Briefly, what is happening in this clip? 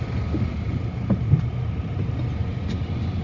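City bus in motion, heard from on board: a steady low engine and road rumble.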